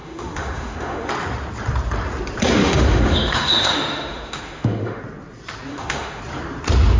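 Celluloid-type table tennis ball clicking sharply off the paddles and the table during rallies, with voices in the hall. A louder burst comes about two and a half seconds in, and another near the end.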